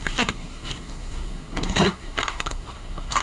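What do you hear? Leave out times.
Small metallic clicks and taps of tweezers working inside an open quartz watch and against its steel case, scattered irregularly.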